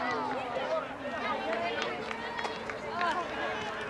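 Distant, unintelligible shouts and calls from players and spectators at an outdoor youth soccer game, over a steady low hum.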